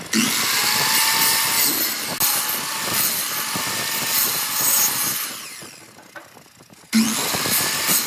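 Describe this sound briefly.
Sliding compound miter saw making repeated shallow cuts across a wooden board to notch it. Its motor whine rises each time it spins up and falls as it winds down, several times over.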